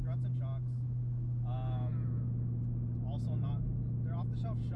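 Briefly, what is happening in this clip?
Cabin sound of a supercharged 2007 Mustang GT's 4.6-litre V8, with an off-road H-pipe exhaust, driving with a steady low drone.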